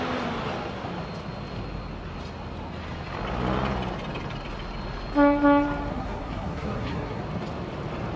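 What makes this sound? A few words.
rail motor car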